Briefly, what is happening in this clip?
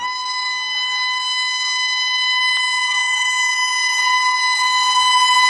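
WAP7 electric locomotive blowing its horn in one long blast as it approaches at speed.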